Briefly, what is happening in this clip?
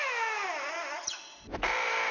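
Cordless 18 V hammer drills boring a 12 mm masonry bit into sand-lime brick, one drill after another. There are four runs of a steady, high motor whine, each ending as the motor winds down. In the third run the pitch sinks steeply before it stops.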